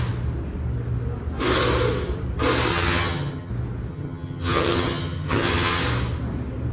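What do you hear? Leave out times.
A man breathing hard through a set of one-arm kettlebell presses.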